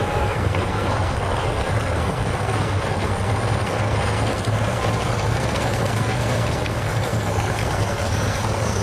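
Tank driving: its heavy engine runs with a steady low rumble under the dense rolling noise of the tracks.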